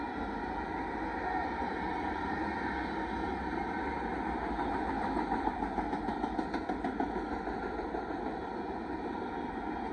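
Freight train of autorack cars rolling past at close range, with a steady rumble and rattle of steel wheels on rail. Around five and a half to seven seconds in, a run of sharper clacks comes at about three a second.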